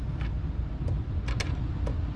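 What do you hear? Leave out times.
A furnace running with a steady low rumble.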